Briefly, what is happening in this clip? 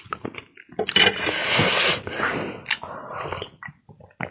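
Metal fork scraping and clinking on a ceramic plate, gathering up the last noodles, with chewing in between.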